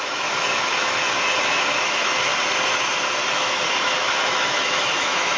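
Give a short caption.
Vertical milling machine running and cutting a metal workpiece.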